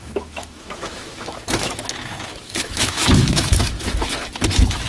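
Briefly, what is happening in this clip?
A landing net with a trout in it being handled in a boat: faint rustling and clicks.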